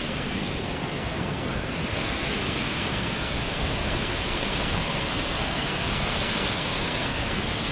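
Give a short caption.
Steady rushing water of a waterfall pouring into a rocky gorge, heard in several joined clips.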